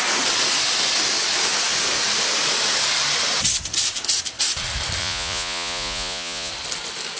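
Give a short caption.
Rubbing and scrubbing noises over a hissing background.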